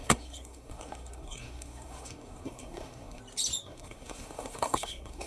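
Plastic Polly Pocket compact case snapped shut with two sharp clicks, followed by light clatter of plastic toy pieces and a brief rustle of plastic packaging.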